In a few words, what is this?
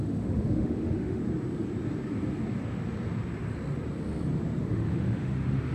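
jet airliner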